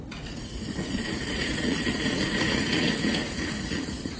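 One long inhalation through a nostril via a Brunnmatt glass inhaler: air hisses as it is drawn through the essential oil inside, which bubbles faintly. It starts about half a second in, swells, then fades near the end.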